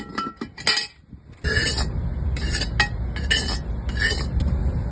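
A few ringing metal clinks, then a metal spatula scraping several times around the inside of an empty steel kazan (cauldron) over a fire. From about one and a half seconds in, a steady low rumble runs underneath.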